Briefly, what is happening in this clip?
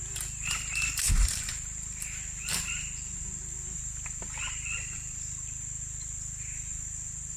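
Steady high-pitched drone of rainforest insects, with faint chirps over it. A few sharp knocks cut in.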